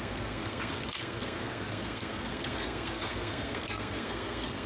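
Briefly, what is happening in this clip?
Steady, loud air-conditioner noise, over which come eating sounds: noodles slurped off a fork and scattered light clicks of a fork and spoon on ceramic plates.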